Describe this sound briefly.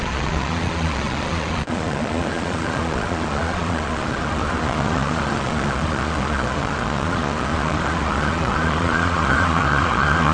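Santiago Metro AS-02 train running through the rain.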